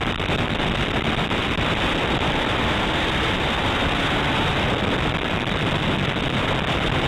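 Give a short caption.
A Ducati 888's V-twin racing engine at speed, heard from an onboard camera as a dense roar of engine and wind rushing over the microphone, near full level and distorted. The engine's pitch faintly rises and falls under the roar.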